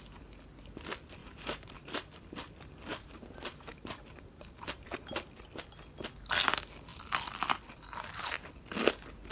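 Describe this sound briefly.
Close-miked crunching and chewing of a breaded fried shrimp with a crisp crumb coating.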